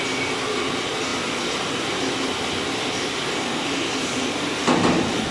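Manual sheet-metal folding brake bending a long thin steel roofing sheet into a ridge roll: a steady metallic rumble of the sheet and machine, with a louder clatter about four and a half seconds in.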